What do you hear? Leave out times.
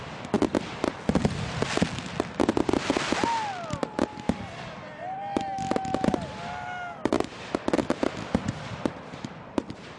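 Consumer firework cakes firing aerial shells in a dense, continuous barrage: rapid bursting reports one after another, with crackle running through.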